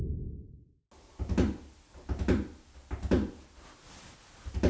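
Fingers drumming on the sheet-metal hood of a 2010 Volvo V70: a series of knocks, roughly one or two a second. In the first second a low whooshing rumble fades out.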